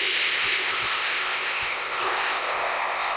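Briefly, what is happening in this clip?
Jet engines of a KLM Boeing 747-400 on landing: a loud, steady rushing noise with a faint tone slowly falling in pitch.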